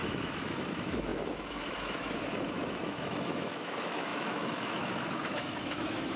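Claas Arion 640 tractor's six-cylinder diesel running steadily under load as it drives close past, pulling a Horsch Agrom Cruiser 5XL cultivator through stubble. Its deep rumble eases a little past the middle.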